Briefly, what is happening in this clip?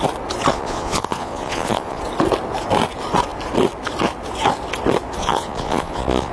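A clear stick of thin ice being bitten and chewed.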